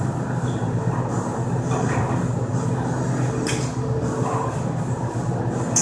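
Welding machine humming steadily while idle, with two short ticks, one about halfway through and one near the end.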